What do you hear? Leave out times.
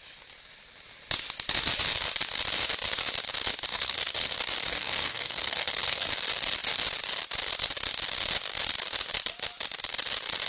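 World of Wonders ground fountain fireworks spraying sparks with a loud, steady hiss.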